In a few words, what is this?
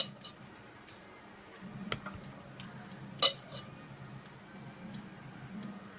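plate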